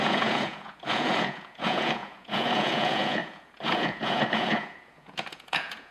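Food processor pulsed in about six short runs of half a second to a second each, its blade cutting butter into flour, sugar, oats and chopped nuts to make a coarse crumb streusel topping. A few sharp clicks near the end.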